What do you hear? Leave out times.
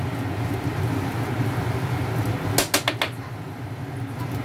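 Chicken wings frying in a nonstick pan with a steady sizzle over the steady hum of an induction hob. Tongs click against the pan several times as the wings are dropped in and turned.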